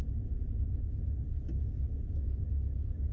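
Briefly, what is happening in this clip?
Heavy truck's diesel engine running steadily under load, with road rumble, heard from inside the cab. The engine note wavers slightly up and down.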